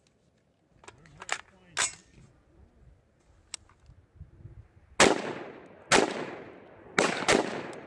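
AR-15-style rifle fired four times from the sitting position, the shots about a second apart and then the last two in quick succession, each a sharp report with a ringing tail. A few fainter, sharp cracks come before them.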